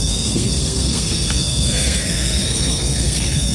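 Steady chorus of night insects chirring in several even high bands, over a low rumble.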